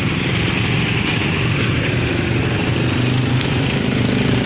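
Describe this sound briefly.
Crowd of people talking and calling out over motorcycle engines idling and passing, a steady street din.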